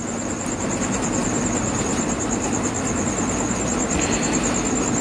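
An insect chirping steadily in a fast, even pulse, high-pitched, over a faint background hiss.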